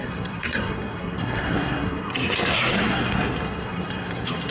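Seawater lapping and washing against the rocks of a jetty, swelling briefly about two and a half seconds in, with a couple of faint clicks under a second in.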